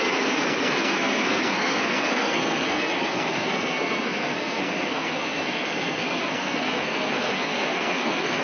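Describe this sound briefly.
Steady rush of a rocky creek tumbling over small rapids and cascades below a waterfall.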